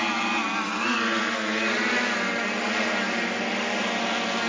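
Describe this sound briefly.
Electric propellers of a Wingcopter hybrid VTOL drone hovering as it descends to land: a steady multi-tone hum whose pitch wavers as the rotors adjust.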